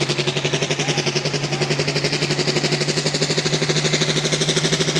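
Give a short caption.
Pulling tractor's engine running hard under load.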